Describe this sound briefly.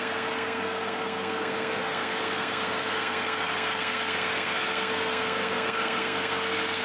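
Heavy-haulage prime mover pulling an oversize load uphill toward the listener, its diesel engine running under load and growing steadily louder.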